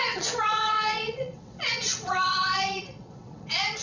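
High-pitched voices singing or chanting three drawn-out notes, each about a second long, with short breaks between them.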